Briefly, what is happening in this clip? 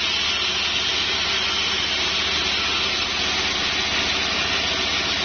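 Sawmill band saw running steadily while ripping sengon wood into battens: a constant machine drone with the hiss of the blade cutting.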